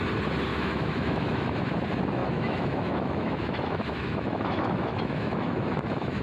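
Diesel engine of a Tata Hitachi 470 excavator running steadily as it loads soil into an Eicher tipper truck, heavily buffeted by wind on the microphone.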